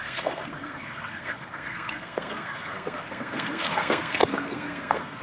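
Penguin colony calling: many short calls overlapping in a steady chorus.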